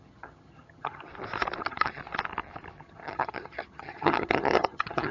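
Handling noise from a hand-held camera being picked up and moved: irregular rustling, scraping and small knocks that start about half a second in and grow louder toward the end.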